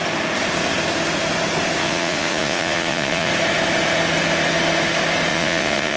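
Steady hiss of background noise with a faint low hum under it, like a running fan or motor; no distinct knocks or rustles stand out.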